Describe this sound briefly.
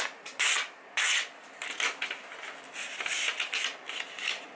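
Magazine paper being sliced with a Leatherman multitool's mirror-polished 154CM steel blade: a quick run of short, hissing slicing strokes, with a few longer drawn cuts.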